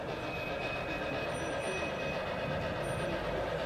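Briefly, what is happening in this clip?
HO scale model steam locomotive running along the layout's track: a steady, even rumble mixed with exhibition-hall background noise.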